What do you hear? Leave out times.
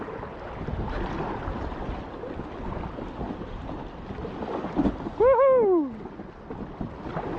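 Wind buffeting the microphone over water washing around an inflatable kayak on a river.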